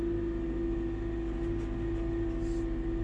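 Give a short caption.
Tractor engine running steadily while driving, heard from inside the cab.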